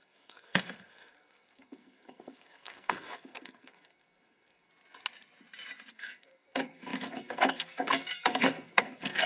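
Clinks and knocks of charred speaker parts being handled and set against a microwave oven's glass turntable: a few separate knocks, then a quick run of clattering over the last three seconds.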